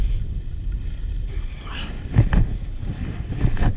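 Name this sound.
skiing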